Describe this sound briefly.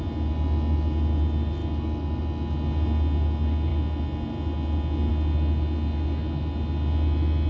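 Cabin noise of a Boeing 737-700 in its climb after takeoff, heard from a seat near the wing: its CFM56-7B turbofans give a steady low rumble with several steady whining tones over it.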